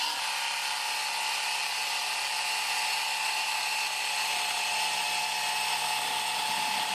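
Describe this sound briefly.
Philips BRE235/00 corded compact epilator running with a steady high motor whine as its rotating tweezer head is moved over the leg, pulling out hairs.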